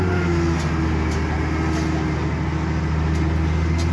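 Wheel loader's diesel engine running steadily as the machine drives off with its bucket raised, a deep even hum with a few light clicks.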